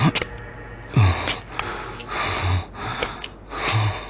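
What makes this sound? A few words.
breathing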